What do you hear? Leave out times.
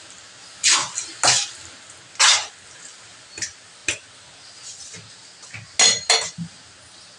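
Thick sticky rice mixture in a metal wok being worked with a spatula: irregular short wet scrapes and squelches.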